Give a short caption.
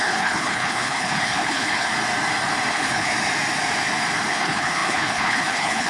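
Handheld electric hot-air dryer running steadily at one speed with a faint whine, blowing on wet paint to dry the layers of an art-journal page.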